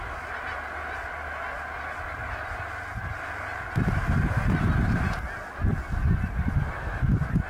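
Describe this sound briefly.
A huge flock of geese calling: a dense, continuous chorus of honking from hundreds of birds.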